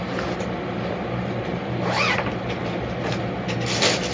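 Rustling and light clicks from cross-stitch project bags and fabric being handled, over a steady low hum. A short squeak that rises and falls comes about one and a half seconds in.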